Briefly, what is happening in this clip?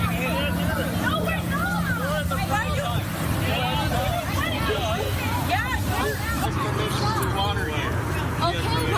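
Several people's voices talking over one another in a heated argument, over a steady low engine hum.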